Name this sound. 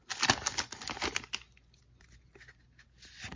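foil wrapper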